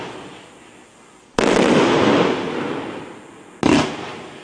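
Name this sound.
fireworks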